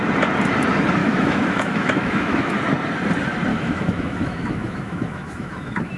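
A train of passenger coaches rolling away along the track, the wheels clicking over the rail joints, the rumble fading steadily as the train recedes.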